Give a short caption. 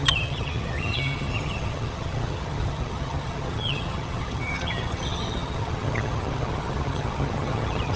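Birds calling in short chirps now and then, over a low steady rumble.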